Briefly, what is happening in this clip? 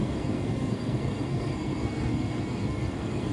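Helicopter engine and rotor heard from inside the cabin in flight: a loud, steady drone with thin high whining tones over it.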